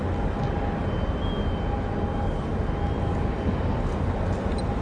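Steady low rumble of harbour background noise with wind buffeting the microphone, and a faint thin whine held underneath.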